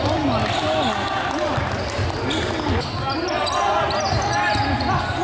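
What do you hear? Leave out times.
Live basketball game sound in a large hall: a ball bouncing on a hardwood court among scattered calls from players and spectators.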